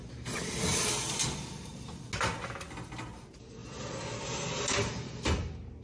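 Metal oven rack sliding on its runners with a scraping rattle, and a few sharp metal clanks as a muffin tin is set on the rack and pushed into the oven.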